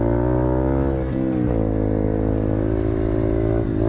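Dirt bike engine running hard under throttle while being ridden. The pitch steps down about one and a half seconds in, holds, then climbs again near the end.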